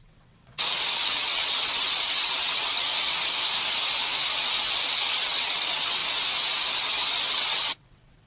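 A steady, high hiss of static-like noise that starts a little under a second in and cuts off suddenly about a second before the end.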